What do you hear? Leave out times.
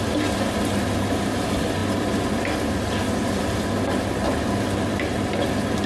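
Squid adobo sizzling and simmering in a frying pan, with a spatula stirring and now and then clicking against the pan.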